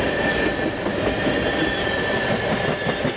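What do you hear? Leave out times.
Freight train of tank cars rolling steadily past close by: a continuous rush of steel wheels on rail.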